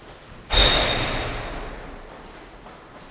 Ascolto il tuo cuore, città. I listen to yout heart, city. Several chapters **SCROLL DOWN FOR ALL RECORDINGS** - Shopping Tuesday afternoon in the time of COVID19 Soundwalk
"Shopping Tuesday afternoon in the time of COVID19" Soundwalk
Chapter XXIX of Ascolto il tuo cuore, città, I listen to your heart, city
Tuesday March 31 2020. Shopping in the supermarket at Piazza Madama Cristina, district of San Salvario, Turin 22 days after emergency disposition due to the epidemic of COVID19.
Start at 4:07 p.m., end at h. 4:56 p.m. duration of recording 48’43”
The entire path is associated with a synchronized GPS track recorded in the (kml, gpx, kmz) files downloadable here:
Piemonte, Italia, 31 March 2020